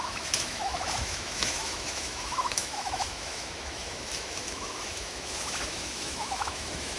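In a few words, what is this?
turkey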